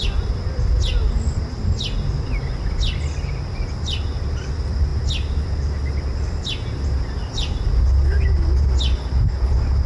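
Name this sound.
bird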